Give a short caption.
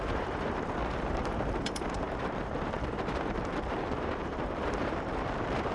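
Steady rush of wind over the microphone of a fast-moving dog-racing rig, mixed with the rumble of its wheel rolling over a dirt and grass trail.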